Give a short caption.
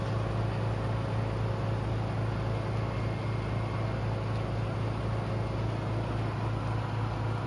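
Frick circular sawmill running while sawing red oak: a steady machine drone with a deep hum.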